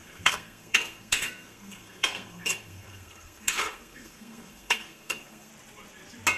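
A spatula knocking and scraping against a wok while chicken and potato pieces are stirred in their sauce: about ten irregular clanks over a faint steady sizzle.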